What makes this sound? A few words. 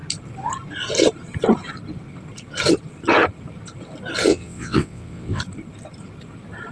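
eating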